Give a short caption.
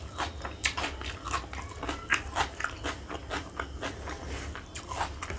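Close-miked eating sounds of a mouthful of curry-soaked rice eaten by hand.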